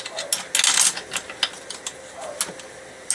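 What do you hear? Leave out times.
Light, irregular metallic clicks and clinks as a bracket is set on a motorcycle engine's crankcase and screwed down by hand with a screwdriver.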